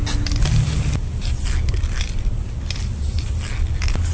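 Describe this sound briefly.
Wind buffeting the microphone with a steady low rumble, over short hisses of an aerosol spray paint can being sprayed in bursts while an outline is sketched on a wall.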